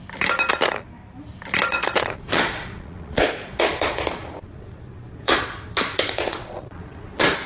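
Sharp plastic clicks and snaps in quick clusters of several, about eight groups: the pegs of a Playskool Pop-up Pals toy being pressed and springing up, with toy figures knocking against them.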